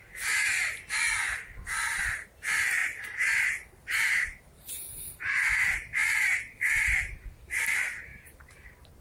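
Crows cawing in a quick, even run of about a dozen caws, tailing off near the end.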